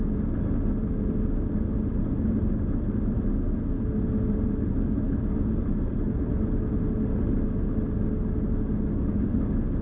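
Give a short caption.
New Holland TX66 combine harvester running steadily at work in wheat: a continuous low drone of engine and threshing machinery with a constant hum.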